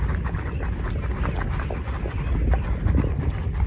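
A dog licking whipped cream off a paper plate: many quick, irregular wet lapping clicks over a low rumble.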